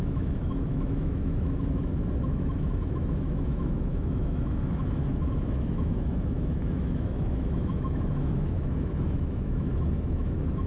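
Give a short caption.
Steady engine and road noise of a Nissan being driven.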